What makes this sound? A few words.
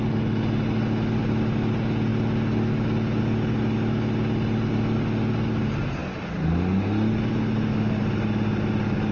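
truck engine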